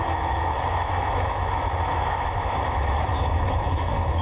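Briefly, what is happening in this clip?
Engine and dirt-road noise inside the cab of an off-road race truck under way, a loud steady rumble with the engine note rising and falling as it revs.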